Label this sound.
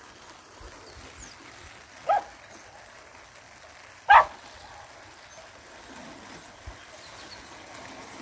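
dog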